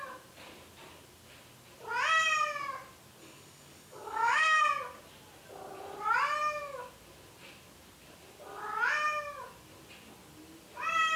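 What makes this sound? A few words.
cat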